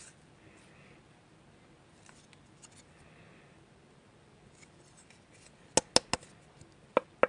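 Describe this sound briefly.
Plastic beard-shaping template comb being handled: faint rustling and rubbing.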